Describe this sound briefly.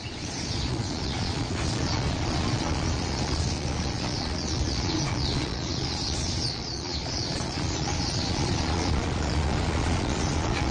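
A large flock of Gouldian finches in wire aviary cages: a steady, dense chatter of many overlapping high-pitched chirps, with wings fluttering as birds fly about.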